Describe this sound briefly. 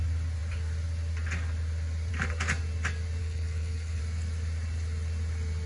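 Hitachi Zaxis 48U mini excavator's diesel engine running steadily as it digs out a ditch, with a few sharp knocks from the bucket and arm.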